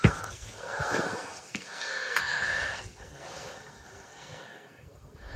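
A person breathing hard while climbing stairs, with two long, soft breaths in the first half and a single knock of a footstep about two-thirds of half a second in.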